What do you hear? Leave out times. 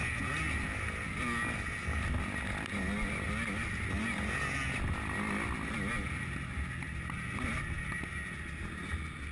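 Dirt bike engine heard onboard, revving up and falling back again and again as the rider accelerates and shifts through the corners and straights.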